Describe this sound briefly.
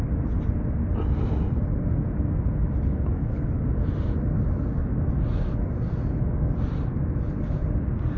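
Steady low rumble of wind buffeting a head-mounted camera's microphone, with faint scattered ticks from tackle being handled on the kayak.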